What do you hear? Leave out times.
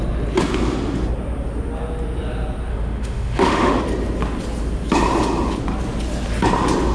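Tennis ball being hit with a racket.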